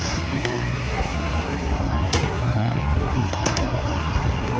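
Steady low rumble with a few sharp clicks and knocks; near the end a locked glass storefront door is pulled and clacks in its frame without opening.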